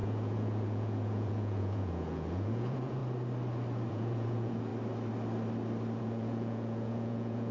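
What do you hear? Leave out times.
Turbocharged car engine heard from inside the cabin, accelerating hard through the gears.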